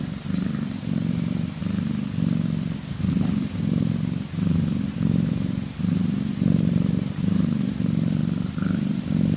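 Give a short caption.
Cat purring softly in a steady low rhythm.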